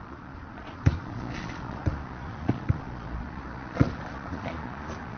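A basketball bouncing on a hard court: six sharp thuds at uneven spacing, the first the loudest and two close together near the middle.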